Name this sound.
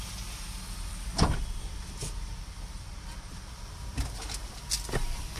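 truck door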